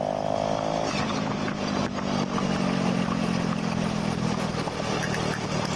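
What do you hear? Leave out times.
KTM RC390's single-cylinder engine heard on board at speed, its pitch rising and falling with throttle and gear changes, over a steady rush of wind noise.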